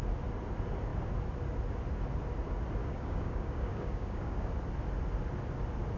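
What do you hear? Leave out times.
Steady low rumble of a ship's engines and machinery heard on the bridge, with a faint steady hum over it.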